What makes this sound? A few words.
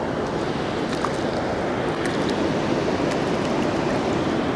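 river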